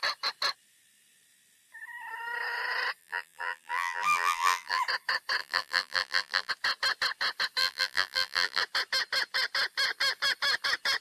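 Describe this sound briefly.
Junglefowl lure recording.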